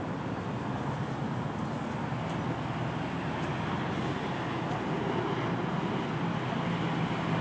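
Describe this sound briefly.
Street traffic: a steady wash of passing vehicles.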